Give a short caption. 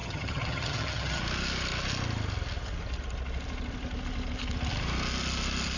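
Off-road 4x4 vehicle engine running and revving up and down under load.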